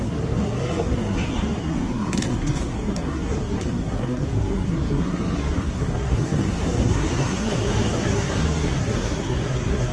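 Steady wind rumble on the microphone with the sea in the background, and a few faint, brief voices from people nearby.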